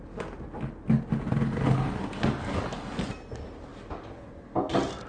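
Knife blade slitting the packing tape along the top of a cardboard box: several short, irregular scraping cuts, with the cardboard rustling and knocking under the hand.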